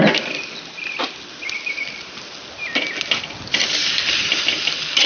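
A few short bird chirps over quiet outdoor background, then about three and a half seconds in, with the grill lid off, steaks sizzling on a hot charcoal grill grate, with a click of metal tongs near the end.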